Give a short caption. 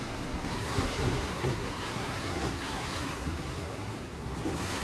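Ferry under way: a steady low engine sound and water washing along the hull, with gusts of wind buffeting the microphone.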